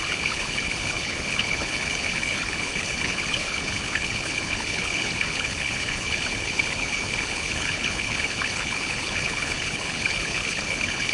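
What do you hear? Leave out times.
Shallow creek water trickling and burbling steadily over rocks close by.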